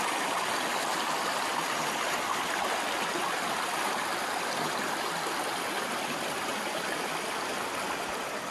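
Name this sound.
creek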